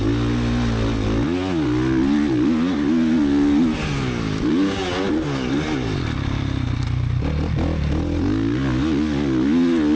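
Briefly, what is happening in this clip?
GasGas 450 motocross bike's single-cylinder four-stroke race engine being ridden hard.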